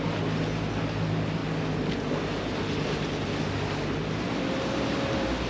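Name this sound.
motorboat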